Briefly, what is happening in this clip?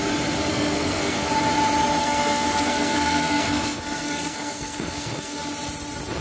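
Holztek PRO-R4F four-head CNC nesting machine running: a steady mechanical hum with a low drone.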